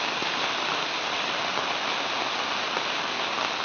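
Heavy rain falling steadily on a paved road and roadside foliage: an even hiss with a few faint drop ticks.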